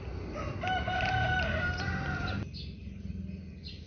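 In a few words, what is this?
animal call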